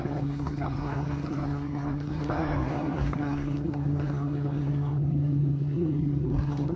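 A steady low engine drone, unchanging in pitch, over a light rushing noise.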